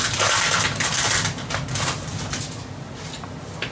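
Rustling and crinkling of a trading-card pack wrapper being opened and its cards handled: short crackles that die down about two and a half seconds in.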